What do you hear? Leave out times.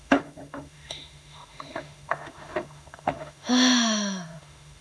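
Scattered light clicks and knocks of a plastic toy dollhouse and its dolls and furniture being handled.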